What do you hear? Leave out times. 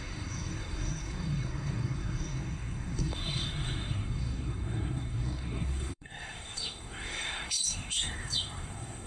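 Cat meowing.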